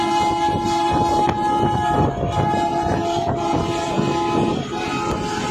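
Truck air horn sounding in long held blasts, several tones at once, with short breaks between them. Engine and wind rumble from the moving trucks lies underneath.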